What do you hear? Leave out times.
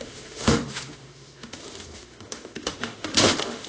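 A cardboard shipping box being opened and unpacked by hand: rustling and scraping of cardboard and packing tape, broken by thunks as boxed items are set down on the table. The handling comes in bursts.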